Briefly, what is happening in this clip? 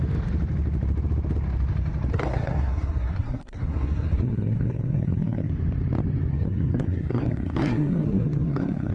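Motorcycle running on the road with a heavy, steady low rumble. A few short sharp clacks.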